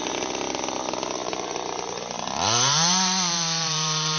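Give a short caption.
A 25cc top-handle two-stroke chainsaw with a 16-inch bar cuts through mango wood at full throttle, its engine note held low and steady by the load. The revs sag and recover briefly a couple of times.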